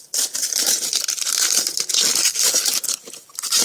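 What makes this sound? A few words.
card pack wrapper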